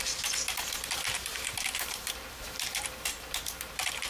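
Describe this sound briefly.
Typing on a computer keyboard: quick key clicks in irregular runs with short pauses between them.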